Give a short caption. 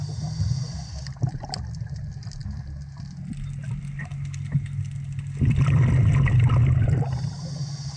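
A scuba diver breathing through a regulator underwater.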